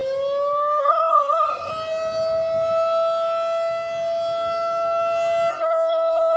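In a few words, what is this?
siren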